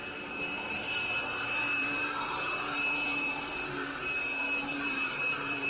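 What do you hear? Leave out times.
Hoover Air Lift Light upright vacuum cleaner running steadily as it is pushed over carpet, with a steady high whine.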